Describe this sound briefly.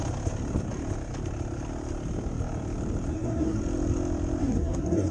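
Beta Xtrainer two-stroke dirt bike engine running at low trail-riding revs, its pitch rising and falling gently with the throttle.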